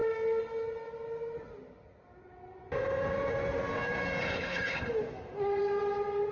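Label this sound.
car engine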